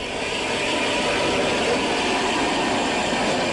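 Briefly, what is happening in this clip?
Battery-powered electric ice auger drilling a hole through lake ice: a loud, steady motor whir with the blade grinding and throwing out ice chips.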